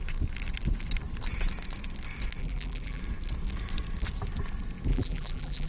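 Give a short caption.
Several young hedgehogs eating wet food from a plate, heard close up: a busy, irregular run of small clicks and smacks from their chewing.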